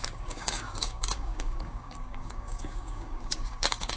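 Small plastic seasoning sachet crinkling and rustling in the fingers as it is pulled open, with scattered sharp clicks and a quicker run of crinkles near the end as the powder is tipped out.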